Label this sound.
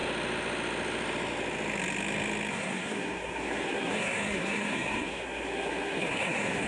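tractor engine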